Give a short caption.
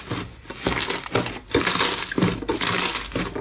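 Hands squishing and kneading slime: wet squelching with quick crackling pops of trapped air.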